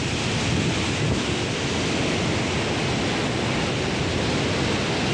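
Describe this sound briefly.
Fast, turbulent floodwater rushing and churning in a loud, steady rush.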